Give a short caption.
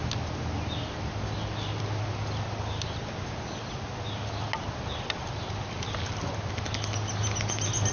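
An American robin bathing in shallow water, splashing and shaking water off its feathers: scattered faint light clicks and patter.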